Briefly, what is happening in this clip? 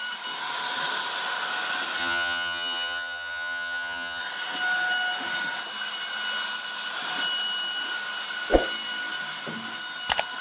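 CNC router spindle whining steadily as its bit cuts a recessed panel into a wooden door.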